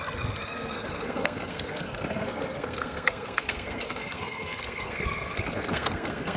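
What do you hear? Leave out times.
Battery-powered ride-on toy jeep driving: its electric drive motors whine steadily, the pitch drifting lower and back up as it slows and speeds, over the rumble of hard plastic wheels rolling on rough concrete.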